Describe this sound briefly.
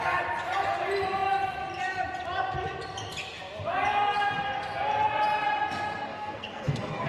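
Voices shouting and calling out, some calls drawn out, echoing in a large sports hall. Beneath them come the short thuds of a futsal ball being kicked and bouncing on the hard court floor.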